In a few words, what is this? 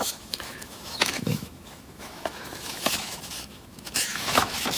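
book pages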